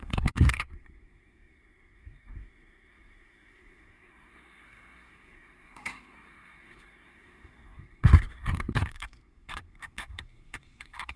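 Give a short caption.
Action-camera sound of BMX riding.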